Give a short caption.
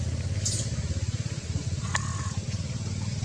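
A small engine running steadily with a low, pulsing hum, like an idling motorbike.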